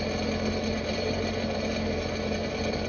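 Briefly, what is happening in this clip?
Sea-Doo Challenger jet boat's right inboard engine idling steadily while RV antifreeze is pumped through its cooling system to winterize it.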